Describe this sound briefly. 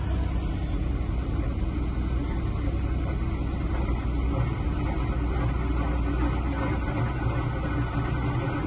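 Small helicopter's engine and rotor running steadily on the ground just after start-up, heard from inside the cabin.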